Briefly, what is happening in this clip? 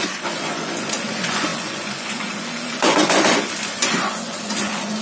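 Flat rice noodles stir-frying in a pan, sizzling steadily while a spatula scrapes and turns them.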